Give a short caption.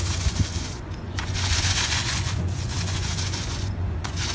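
A foam roller loaded with wet Tuff Coat rubberized non-skid coating is pushed back and forth across concrete, cross-rolling to blend the first coat.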